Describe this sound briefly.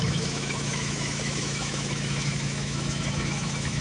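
Pressure washer running with a steady hum, while a rotary surface cleaner sprays water onto a concrete sidewalk with a continuous hiss. The hiss swells now and then as the cleaner is pushed along.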